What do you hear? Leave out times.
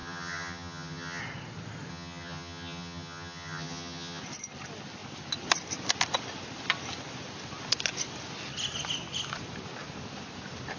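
Crab shells being cracked and cut apart by hand with a blade.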